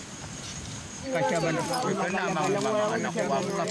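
A person's voice, not the English narration, comes in about one and a half seconds in, over a quiet outdoor background.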